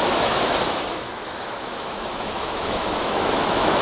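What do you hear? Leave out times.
Ocean surf washing against rocks, with wind buffeting the microphone.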